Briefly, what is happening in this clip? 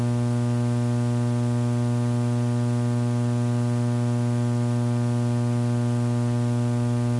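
Steady electrical mains hum with a stack of overtones on the audio feed, unchanging throughout, over a faint hiss.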